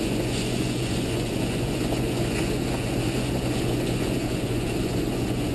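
Off-road vehicle driving along a dirt trail, its engine a steady low drone under tyre and wind noise, heard from a camera mounted on the outside of the vehicle's body.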